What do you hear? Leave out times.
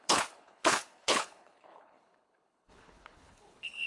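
Pistol shots fired in rapid strings of many shots, separated by short pauses. Many hits set steel targets ringing with a metallic clang.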